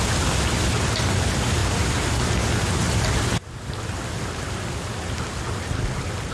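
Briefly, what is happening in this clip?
Steady rain falling on papaya leaves, a dense even hiss.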